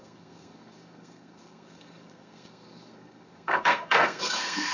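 A Mongoose safety razor with a Feather blade scrapes through lather and stubble on the neck in quick, short, quiet strokes. Near the end come two loud knocks, then a tap runs steadily into the sink to rinse the razor.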